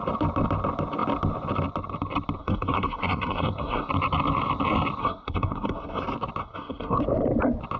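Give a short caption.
Muffled rush of stream water heard underwater, with many small clicks and crackles throughout.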